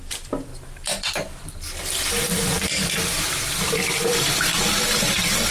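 A few sharp clicks, then a basin mixer tap is turned on about one and a half seconds in and water runs steadily into the washbasin.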